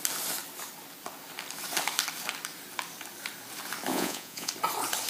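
An English bulldog pawing and biting at crinkly gift wrapping paper: faint rustling and crinkling with scattered small clicks, and a short louder burst about three and a half seconds in.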